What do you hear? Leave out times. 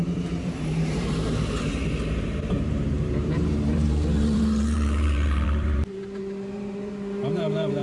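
Car engines passing one after another.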